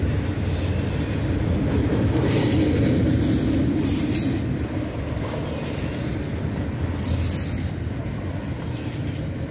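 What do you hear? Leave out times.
Double-stack intermodal freight train rolling past, its container well cars rumbling and clattering over the rails.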